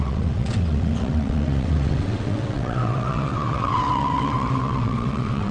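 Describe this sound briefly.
Nissan 240SX 'Sil80' drift car sliding sideways.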